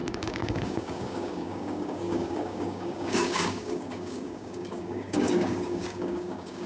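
Water boiling in a stainless steel pot as blocks of Maggi instant noodles are dropped in by hand, with a few light clicks near the start and two louder splashes about three and a half and five and a half seconds in.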